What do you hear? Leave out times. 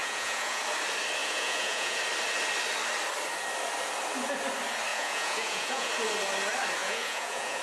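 Hair dryer running steadily, a rush of blown air with a thin steady whine in it, as it blows wet acrylic pour paint across a canvas.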